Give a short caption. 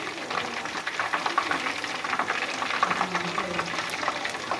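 Spice-coated chicken pieces deep-frying in hot oil: a steady crackling sizzle, with now and then a clink or scrape of a metal slotted spoon turning the pieces over.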